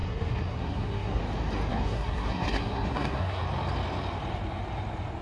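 Double-decker bus's diesel engine running with a steady low drone as the bus pulls slowly past close by, with a brief hiss about halfway through.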